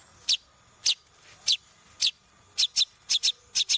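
Long-tailed shrike giving short, sharp, high call notes, one about every half second, coming quicker and in pairs near the end.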